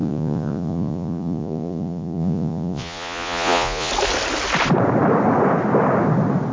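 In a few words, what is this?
water splash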